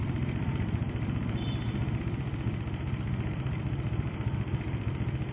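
Small engine running steadily at idle, with an even rapid pulse and no change in speed.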